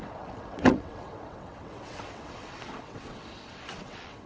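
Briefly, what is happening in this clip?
A van door opening with a loud thud.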